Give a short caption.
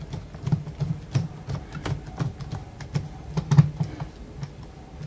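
Screwdriver turning a small screw into the plastic corner joint of a suitcase's trolley handle.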